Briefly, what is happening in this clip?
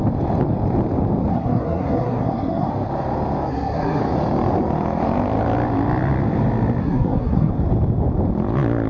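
Dirt bike engine revving up and down while being ridden.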